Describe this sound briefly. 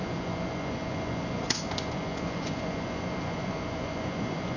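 A small hard object dropped onto a concrete paver: one sharp click as it lands.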